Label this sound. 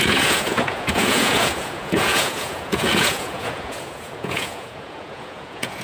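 rake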